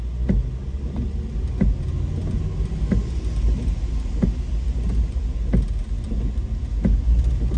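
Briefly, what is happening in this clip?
Car driving.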